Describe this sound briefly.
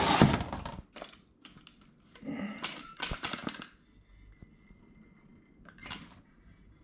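Work-handling noises.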